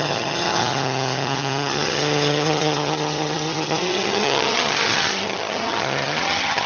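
Diesel drag-race pickup launching hard and accelerating down the strip, its engine pitch climbing and dropping back at each of several gear changes.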